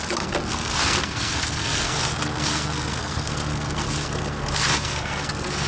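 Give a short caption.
Reflective foil bubble-wrap insulation crinkling and crackling in irregular bursts as it is handled and pressed against the bare metal wall of a van, over a steady low hum.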